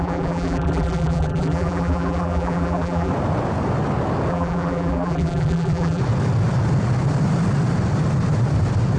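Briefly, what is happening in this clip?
Strong headwind blasting over the bow of a high-speed catamaran ferry at about 24 knots and buffeting the microphone, mixed with the ferry's engine noise and the wash of waves: a loud, steady rush with a low rumble beneath.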